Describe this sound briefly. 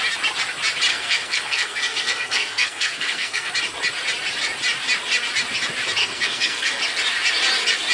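Raucous rookery of nesting waterbirds such as great egrets and roseate spoonbills: a dense din of many birds calling at once, rapid chattering and clicking calls.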